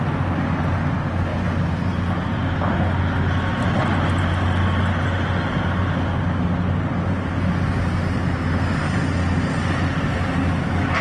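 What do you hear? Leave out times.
Caterpillar tracked excavator's diesel engine running steadily while its demolition grab tears at the stand's steel frame and brick rubble.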